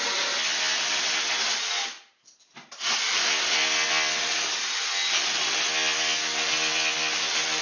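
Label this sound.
power saw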